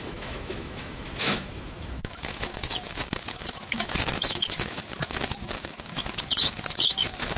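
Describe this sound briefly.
Adhesive tape being pulled off the roll in scratchy rasps and pressed onto a large board, with clicks and rustling as the board is handled against a wall.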